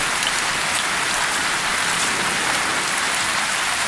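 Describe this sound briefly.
Steady rain falling on tree leaves, an even hiss.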